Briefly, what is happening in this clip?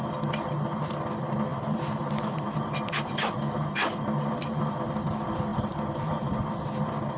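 Dry, gritty sand and gravel rasping and crunching under hands that press, rake and pour it.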